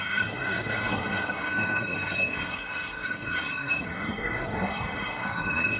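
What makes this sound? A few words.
crossing bell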